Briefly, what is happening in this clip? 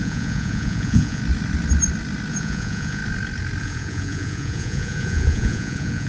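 Land Rover Discovery engine running at low revs as the 4x4 crawls slowly up a rutted track, with a steady whine over the engine note. A few short knocks come from the vehicle over the bumps.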